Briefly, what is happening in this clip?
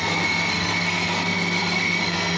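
Electric stand mixer running with its dough hook turning flour and wet ingredients in a metal bowl. The motor's whine finishes rising just after start-up and holds a steady high pitch over a low hum.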